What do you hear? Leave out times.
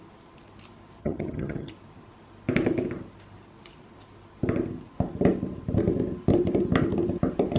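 Green grapes dropped by the handful into a wooden bowl.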